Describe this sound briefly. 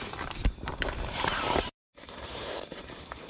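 Nylon sleeping bag and inflatable sleeping pad rustling and crinkling as they are handled and spread out, with many small irregular scrapes and clicks.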